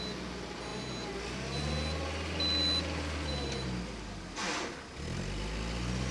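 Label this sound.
car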